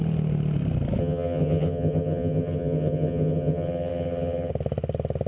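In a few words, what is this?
dirt bike engine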